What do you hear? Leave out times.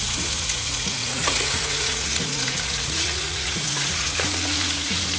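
Boiled bottle gourd (lauki) pieces sizzling as they are sautéed in hot oil in a pan, with a spatula stirring and scraping through them now and then.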